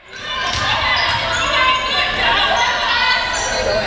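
Indoor girls' basketball game sound fading in: a ball bouncing on the hardwood court amid the crowd's and players' voices, echoing in a large gym.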